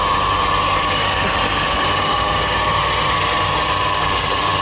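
Newly fitted belt-driven supercharger whining steadily on a car engine running at idle, a loud, high, unbroken whine over the engine's steady running, on the first start with the blower in place.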